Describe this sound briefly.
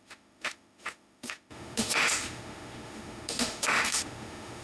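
Crinkle cutter chopping down through a carrot-stuffed cucumber onto a bamboo cutting board: a series of irregular crunchy cuts and knocks of the blade on the wood.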